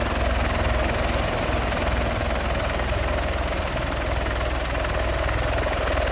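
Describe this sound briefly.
V-22 Osprey tiltrotor running with its two proprotors in helicopter mode, a steady deep rotor thrum over turbine noise.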